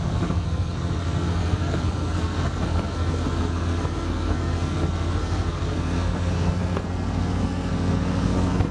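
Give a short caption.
Microlight aircraft engine droning steadily in flight, heard from inside the cockpit with wind rushing past the microphone.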